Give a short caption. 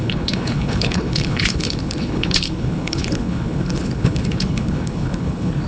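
Gloved hands twisting and pulling the plastic cap off a syringe: a run of small plastic clicks and crackles mixed with glove rustle.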